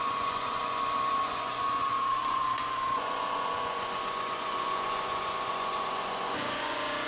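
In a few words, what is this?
vacuum cleaner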